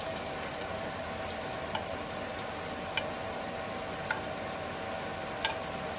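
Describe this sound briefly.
Yogurt-marinated chicken sizzling in hot oil over fried onions and spices in a pot.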